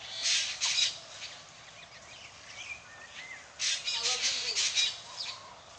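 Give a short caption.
Several wild birds calling at dawn: a mix of short chirps and whistled notes.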